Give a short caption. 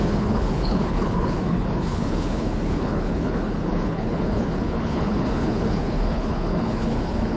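New York City subway train running steadily on the rails: a loud continuous rumble with a faint steady whine over it and a few sharp clicks.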